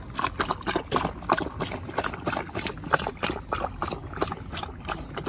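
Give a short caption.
A dog lapping water from a bowl.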